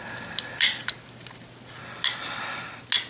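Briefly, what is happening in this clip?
Irregular sharp metal clicks and faint scraping from a pick and tension wrench working the levers inside an old steel two-lever Belfry padlock.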